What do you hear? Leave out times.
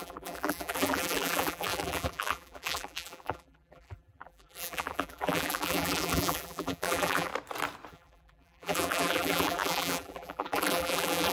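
Crinkly plastic snack bags being picked up, handled and set down on a table: repeated bursts of rustling and crinkling with short pauses between.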